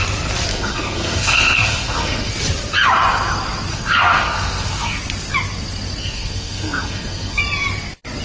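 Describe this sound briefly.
Wildlife sound.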